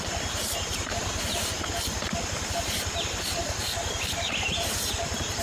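A knife blade chopping into a firm peeled green papaya, a crisp tap roughly every half second at an uneven pace, as the fruit is hacked and shaved into thin shreds for papaya salad.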